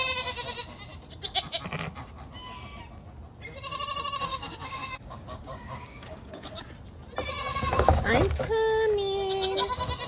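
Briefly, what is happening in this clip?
Nigerian Dwarf goats bleating over and over, calling for their morning feed.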